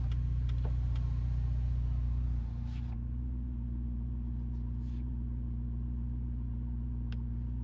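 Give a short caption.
Ferrari SF90 Stradale's 4.0-litre twin-turbo V8 idling steadily with a deep, even rumble.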